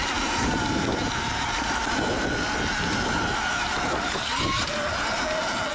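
Sur-Ron electric dirt bike's motor whining steadily under load as it climbs a dirt hill, over a heavy low rumble of wind buffeting and tyres on dirt.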